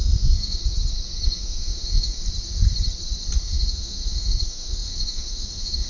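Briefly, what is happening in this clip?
Crickets chirping in a steady, pulsing chorus.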